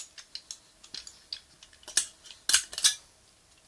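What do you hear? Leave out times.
Metal laryngoscope blades and handle clinking and clicking as they are handled.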